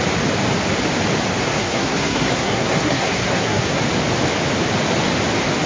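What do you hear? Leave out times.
Mountain stream rushing over rock ledges in small white-water cascades, a steady, even rush of water.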